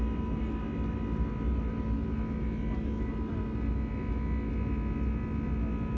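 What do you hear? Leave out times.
Airliner cabin noise from a window seat: the jet engines' steady drone, with steady whining tones over it.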